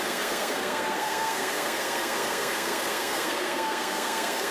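1-horsepower plastic centrifugal blower running, a steady rush of air being drawn hard into its intake grille, with a faint whine that wavers slightly in pitch.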